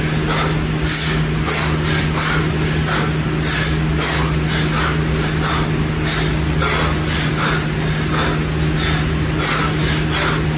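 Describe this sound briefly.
Man breathing hard under sustained effort, short sharp breaths through nose and mouth in quick, regular succession, while snatching a 20 kg kettlebell deep into a ten-minute set. A steady low hum runs underneath.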